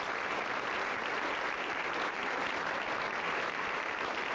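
Studio audience applauding, a steady clapping that holds at an even level throughout.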